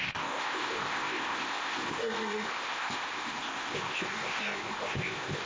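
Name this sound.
voices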